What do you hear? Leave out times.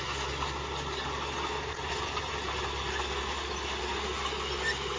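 Small Komatsu crawler bulldozer's diesel engine running steadily as it pushes a pile of soil.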